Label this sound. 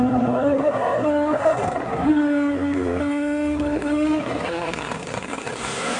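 race car engine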